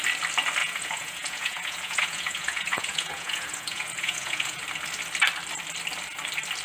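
Garlic cloves and green chillies frying in hot oil in an aluminium kadai: a steady sizzle with many small crackles and pops.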